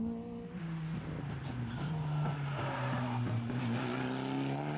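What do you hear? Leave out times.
Rally car engines revving hard as the cars power through corners one after another, the pitch climbing and falling sharply with each gear change and lift off the throttle.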